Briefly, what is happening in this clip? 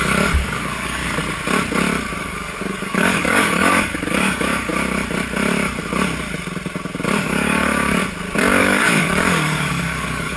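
Yamaha YZ250F dirt bike's four-stroke single-cylinder engine running under a rider on a trail, the throttle opened and closed so the pitch rises and falls.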